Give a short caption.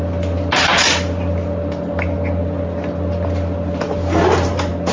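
A ceramic egg cooker and its lid set down on a kitchen countertop.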